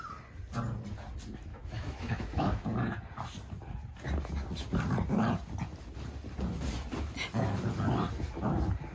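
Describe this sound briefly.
Cavalier King Charles spaniel puppies play-fighting, with short puppy growls and a few high yips over scattered scuffling and patter of paws.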